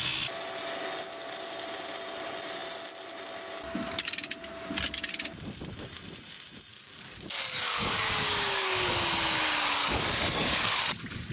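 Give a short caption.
Angle grinder grinding and cutting steel, in several stretches that change abruptly. One stretch is a steady whine over the grinding noise; another, louder one has a whine that falls in pitch.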